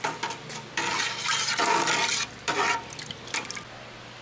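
Milk sloshing as it is stirred in a stainless steel stock pot with a long metal spoon, in uneven surges with a few light clicks of the spoon on the pot. This is rennet solution being stirred into warm milk for mozzarella.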